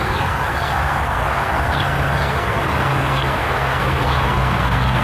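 Small birds chirping in short falling notes, over a low steady hum that comes in about half a second in and slowly grows louder.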